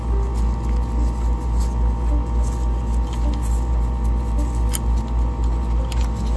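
A steady low hum with a regular throb a few times a second, with faint scattered clicks and scratches from gloved hands working on the heat exchanger fittings.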